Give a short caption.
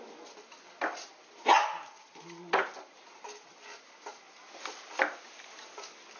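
Dachshunds barking.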